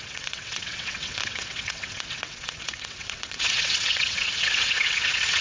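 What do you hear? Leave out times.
Breaded food shallow-frying in hot oil in a pan over a wood fire: a steady sizzle with scattered small pops and clicks.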